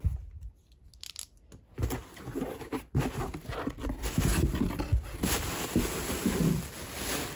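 Packing tape on a cardboard parcel being slit and torn open, then the cardboard flaps and the plastic wrapping inside rustling and crinkling. Only a few faint clicks at first; the tearing and rustling begin about two seconds in and go on without a break.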